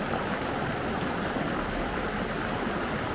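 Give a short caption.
Mountain stream flowing with a steady, even rush of water.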